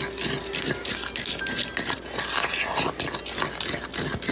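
Spoon stirring chocolate icing in a ceramic bowl as the dry cocoa mix is worked into a wet paste, with quick, irregular gritty scrapes and clicks against the bowl.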